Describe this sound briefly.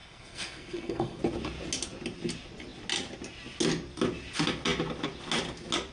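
Wiring work inside an electrical control panel: insulated wire being handled, pressed into slotted plastic wiring duct and fitted to a relay terminal, giving irregular small clicks, taps and scratches.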